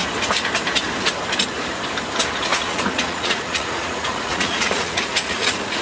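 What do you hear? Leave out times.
Narrow-gauge (760 mm) forest railway train rolling along the track: a steady rattle with many sharp wheel clicks and clacks over the rail joints.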